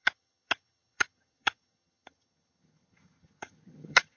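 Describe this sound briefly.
Small hatchet knocking repeatedly into a log on a chopping stump to split it.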